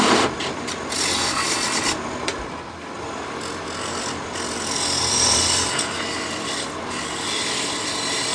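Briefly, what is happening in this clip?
Turning tools cutting a spinning locust blank on a wood lathe, over the low hum of the running lathe.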